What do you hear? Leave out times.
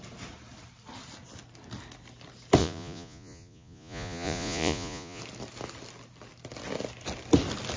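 Shopping bags crinkling and rustling as purchases are pulled out and handled, with a couple of sharp knocks.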